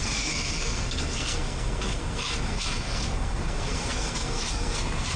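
Paintbrush brushing panel line wash over a plastic scale model airframe. There is a soft swish just after the start, then several short, faint brush strokes.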